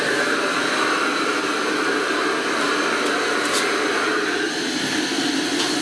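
Gas wok burners of a Chinese wok range running with a steady, loud rushing roar. There is a single short metallic click about three and a half seconds in.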